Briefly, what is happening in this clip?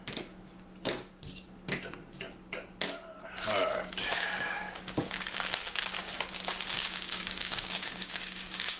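Packing wrap crinkling and crumpling as it is pulled off small parts by hand, with scattered small clicks and knocks.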